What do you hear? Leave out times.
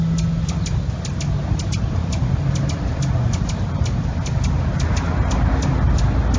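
Hummingbird chipping.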